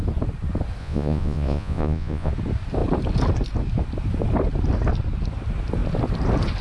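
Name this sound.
wind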